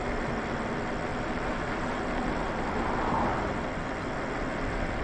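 Steady rush of wind and tyre noise while riding a Lyric Graffiti electric bike along an asphalt street, an even, unbroken noise at constant loudness.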